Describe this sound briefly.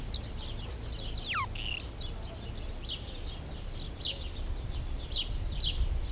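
Spotted flycatchers at the nest.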